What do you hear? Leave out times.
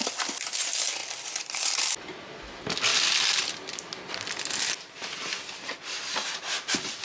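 A cardboard shipping carton being unpacked by hand: its flaps, inner box and packing material rustle, scrape and crinkle.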